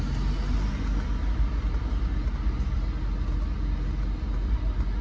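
Steady low rumble of a car being driven along a road.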